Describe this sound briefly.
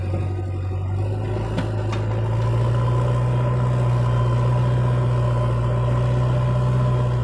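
JCB 3DX backhoe loader's diesel engine running under load, its pitch stepping up and down as it is revved.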